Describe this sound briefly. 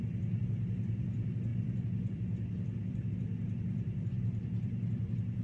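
Steady low hum of a running electrical appliance, holding the same pitch and level with no breaks.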